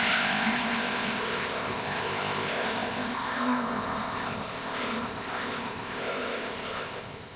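Small folding quadcopter drone's propellers buzzing as it lifts off and climbs: a steady whine whose pitch wavers up and down about once a second as the motors adjust, getting slightly quieter near the end as it rises away.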